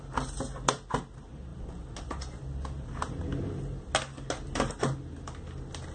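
Plastic CD jewel cases clicking and clacking as they are picked up, turned over and set down on a hard table, in a handful of separate sharp knocks.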